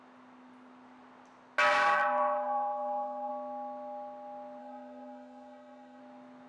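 Hanging Buddhist temple bell struck once with a wooden mallet about one and a half seconds in: a sharp strike, then a ringing tone that pulses as it slowly fades. A faint steady low hum runs underneath.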